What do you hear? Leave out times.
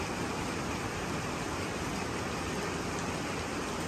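Rain falling steadily in a downpour, an even rushing noise that does not let up.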